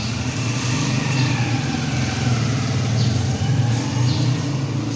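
A motor vehicle engine running steadily, getting louder about a second in.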